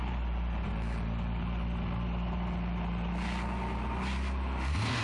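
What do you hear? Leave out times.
Jaguar E-type's XK straight-six engine running at low revs as the car creeps along under its own power.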